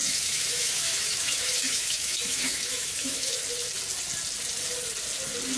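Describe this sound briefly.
Vanjaram (seer fish) slices sizzling steadily as they shallow-fry in oil on a tawa, with a few light scrapes of a steel spatula as pieces are lifted and turned.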